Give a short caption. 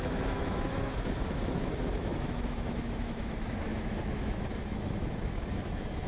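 Kawasaki motorcycle engine under way, with heavy wind rush on the microphone.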